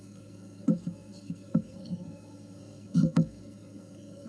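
A handful of dull knocks and bumps, typical of a phone being handled against a tarantula enclosure, over a low steady hum. The loudest come about a second in and as a quick pair a little past three seconds.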